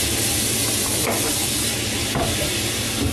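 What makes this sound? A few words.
water tap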